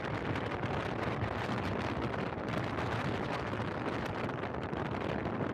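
Strong wind buffeting the microphone: a loud, continuous, unsteady rushing noise.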